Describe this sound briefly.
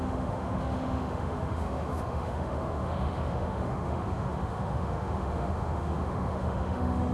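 A steady low hum, with birds calling over it.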